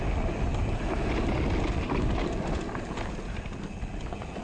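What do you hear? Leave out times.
Radon Deft electric mountain bike riding a dirt forest trail: steady tyre noise on the dirt with constant small rattles and knocks from the bike over the bumps, and wind rumble on the bike-mounted camera's microphone.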